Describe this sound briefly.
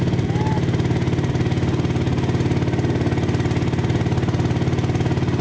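Small boat motor running at a steady speed, driving the boat along.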